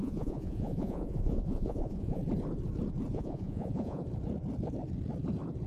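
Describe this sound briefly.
Steady low rumbling noise, like wind or a fan blowing on the microphone, with a fine rapid flutter and no clear separate events.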